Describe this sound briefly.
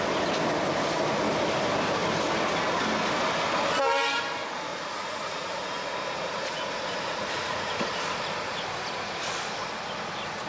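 Indian Railways WDM3D diesel-electric locomotive running light past at close range.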